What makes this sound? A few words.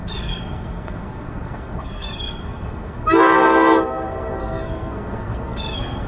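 train horn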